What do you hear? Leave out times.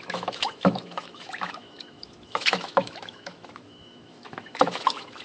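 Water sloshing and splashing in a plastic bucket as a hand scrubs a textured wall-art panel underwater.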